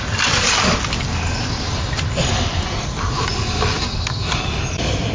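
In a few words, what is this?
pipe fittings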